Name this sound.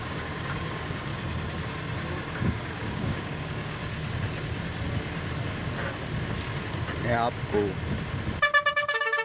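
vehicle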